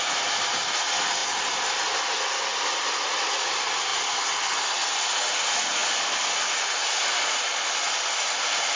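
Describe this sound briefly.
Twin safety valves of an LSWR M7 0-4-4 tank steam locomotive blowing off: a loud, steady hiss of escaping steam, the sign that the boiler has reached full working pressure.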